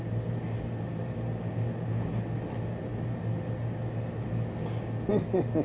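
Steady low hum with a faint hiss, with no clear event until a few brief, quick sounds about five seconds in.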